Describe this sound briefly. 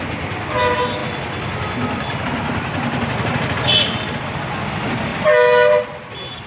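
Busy road traffic.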